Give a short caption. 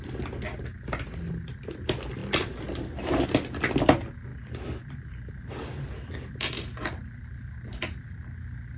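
Irregular light clicks and taps of small objects being handled and set down.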